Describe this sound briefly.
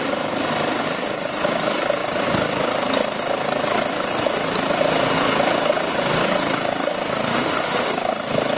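Eurocopter EC135 air-ambulance helicopter running on the ground with its main rotor turning: a steady turbine whine and rotor noise as it warms up for take-off.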